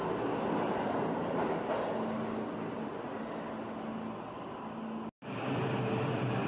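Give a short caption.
New York City subway trains running through a station: a steady, loud rumble of wheels and motors as a train moves along the platform.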